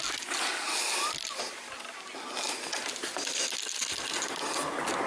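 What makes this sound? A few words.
crinkling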